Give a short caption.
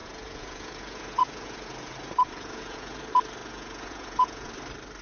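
Countdown leader beeps.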